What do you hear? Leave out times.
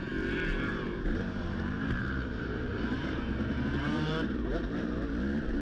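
Off-road racing engine under hard, constantly changing throttle, its pitch rising and falling over and over.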